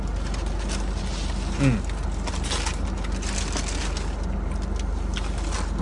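Eating sounds from a cheesy bean and cheese burrito being bitten and chewed, with a few faint wet clicks and one appreciative "mm" about two seconds in, over a steady low hum.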